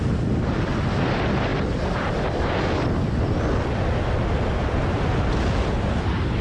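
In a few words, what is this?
wind noise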